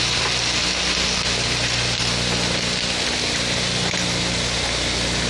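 Beaten eggs sizzling steadily in a skillet of potatoes, peppers and scallions over medium-low heat, the frittata just starting to cook. A few faint clicks come about one, two and four seconds in.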